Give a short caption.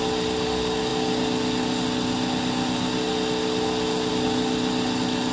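A 3D printer extruding filament.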